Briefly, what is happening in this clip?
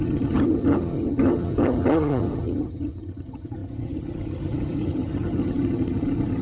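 Yamaha FZ600's inline-four engine idling steadily through a short slash-cut aftermarket muffler. Late on, a couple of quick throttle blips push the revs up and let them fall back, and the idle sags briefly before settling again.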